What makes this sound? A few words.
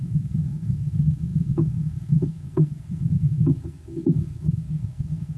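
rumble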